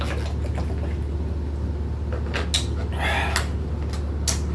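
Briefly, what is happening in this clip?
A man drinking juice straight from a carton, with swallowing clicks and breaths over a steady low hum.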